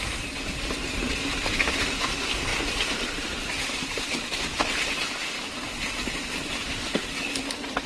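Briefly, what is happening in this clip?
A mountain bike rolling over a dry-leaf-covered dirt trail, heard from the rider's camera: tyre and trail noise with a steady whirring from the bike and scattered small clicks and rattles.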